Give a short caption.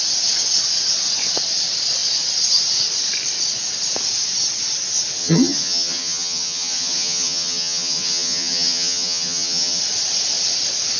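A colony of cave-roosting bats squeaking without pause, a dense high-pitched chatter.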